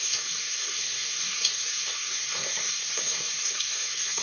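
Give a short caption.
Thin stream of water running steadily from a tap into a basin, with small splashes and ticks scattered throughout.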